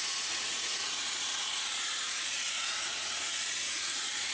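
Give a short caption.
Water from a garden-hose spray wand hitting a side-by-side's radiator core, rinsing the coil cleaner and mud out of the fins: a steady hiss of spray.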